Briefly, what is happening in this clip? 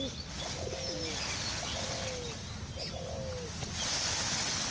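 Feral pigeons cooing over and over in short low phrases, with small birds chirping higher above them.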